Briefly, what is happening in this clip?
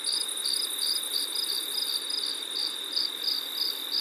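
Insects chirping in summer grassland.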